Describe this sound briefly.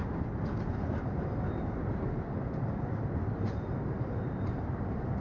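Tegal Bahari passenger train pulling into the station.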